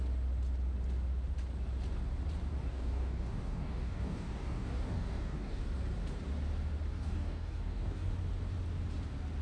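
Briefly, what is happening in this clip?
Wind buffeting the camera microphone as a heavy, fluctuating low rumble, over the steady noise of traffic on the road alongside.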